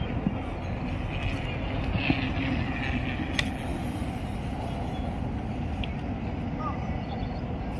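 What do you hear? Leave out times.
Steady low rumble of outdoor background noise under a faint steady hum, with a few scattered faint clicks.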